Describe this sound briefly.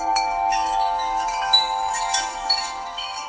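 Chimes ringing as a logo sound.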